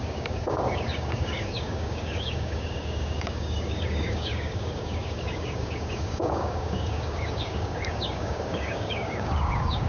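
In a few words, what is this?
turkey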